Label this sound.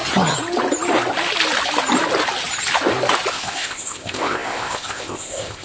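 water splashing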